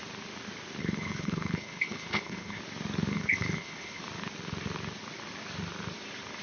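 Domestic cat purring faintly, the purr swelling and fading every second or two.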